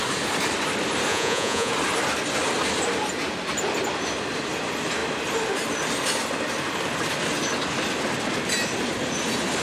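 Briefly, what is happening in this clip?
Freight cars (tank cars and covered hoppers) rolling past at close range: steel wheels on the rails making a loud, steady rumble and clatter.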